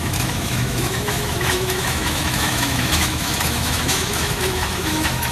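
Wire shopping cart rolling over a hard store floor: a steady low rumble from the wheels, with light clicks and rattles from the cart's frame and basket.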